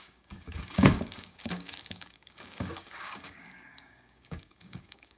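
Cardboard box and plastic-wrapped drum being handled: a string of knocks and thumps, the loudest about half a second in, with some crinkling of plastic between them.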